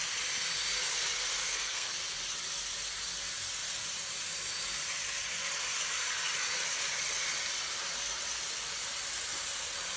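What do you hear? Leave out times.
Hornby OO gauge Thomas the Tank Engine model locomotive running laps of the track with its wagons: a steady whirring hiss of its small electric motor and wheels on the rails.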